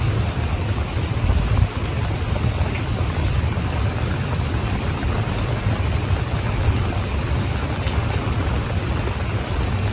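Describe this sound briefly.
Steady rain falling on shrub leaves and a mulched garden bed: an even hiss with a low rumble underneath.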